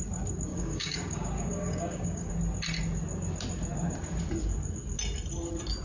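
A few sharp clicks of metal utensils against a ceramic plate as a second piece of fried fish is set down and a small knife is pushed into the fillet, over a faint low hum.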